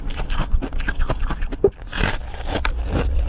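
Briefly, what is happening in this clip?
A person biting into and chewing hard frozen cubes from an ice cube tray, close to the microphone: a dense, irregular run of crisp cracks and crunches.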